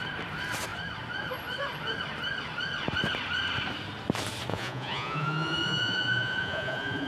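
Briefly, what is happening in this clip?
Emergency vehicle sirens.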